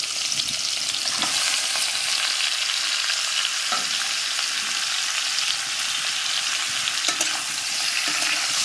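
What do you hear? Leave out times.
Boiled jackfruit pieces frying in hot mustard oil in a kadhai.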